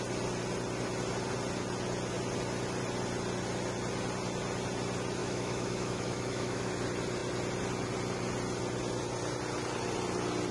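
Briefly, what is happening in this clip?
Rice-husk grinding machine driven by a 6.5 hp petrol engine, running steadily at a constant speed.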